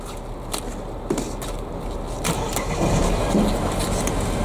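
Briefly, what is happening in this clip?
Cauliflower leaf stalks snapping and crackling as the outer leaves are broken off by hand: a run of sharp, irregular clicks over steady low background noise.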